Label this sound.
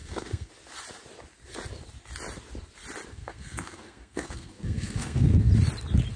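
footsteps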